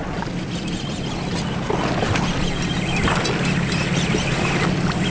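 Steady low hum of a boat's outboard engines over a bed of water and wind noise, growing stronger about two seconds in.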